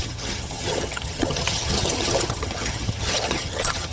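Climbing rope being fed by hand into a nylon rope bag: soft rustling and scuffing, with one sharp click near the end.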